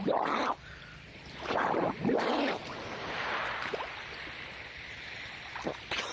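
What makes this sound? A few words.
water splashing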